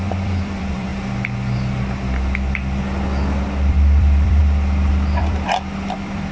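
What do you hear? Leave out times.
Clear plastic dust-cup cover and filter housing of a 12 V car vacuum clicking and knocking as they are handled, in scattered short clicks over a steady low hum.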